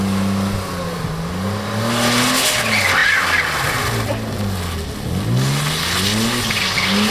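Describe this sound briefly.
BMW E34 5 Series drifting in circles.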